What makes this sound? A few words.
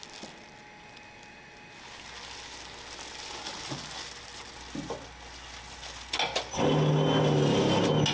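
food cutting machine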